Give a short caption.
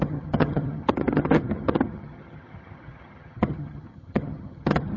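Fireworks display: aerial shells bursting in a rapid, dense barrage of overlapping bangs.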